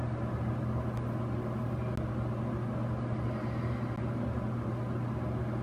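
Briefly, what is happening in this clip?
Steady low hum of background room noise.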